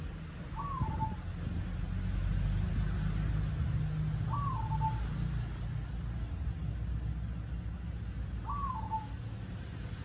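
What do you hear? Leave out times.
Perkutut (zebra dove) cooing.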